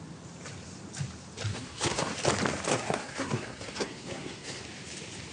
Sound effects > Human sounds and actions
walking fast mono
Fast walking in the forest in mono
walk, fast, forest